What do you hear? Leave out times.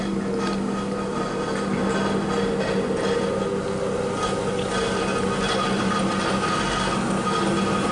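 A calico cat eating from a ceramic bowl: a continuous run of small crunching, scraping clicks as it chews, over a steady low hum.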